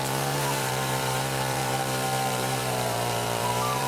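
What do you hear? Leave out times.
Chainsaw running flat out with its chain cutting into a wooden tree stump.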